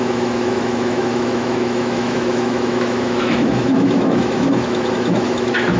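Steady low background hum. Between about three and five and a half seconds in come a few light knocks and rattles from the brass clock movement being handled and turned over.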